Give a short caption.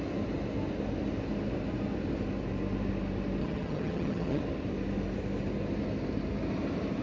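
JCB backhoe loader's diesel engine running steadily while the backhoe arm digs in wet mud and water.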